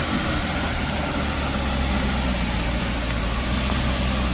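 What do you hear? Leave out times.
Diesel engine of a backhoe loader running steadily over the hiss of muddy water running across the road.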